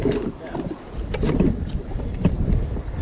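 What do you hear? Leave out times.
Choppy lake water lapping against a small fishing boat's hull, with a low rumble of wind on the microphone and scattered sharp knocks and clicks from gear on the boat's deck.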